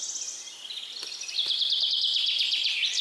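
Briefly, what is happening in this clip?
Songbirds trilling in a spring forest.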